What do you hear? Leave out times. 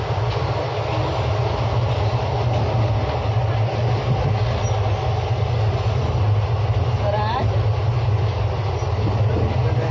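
Passenger train running, heard from inside the coach as a steady low rumble with hiss.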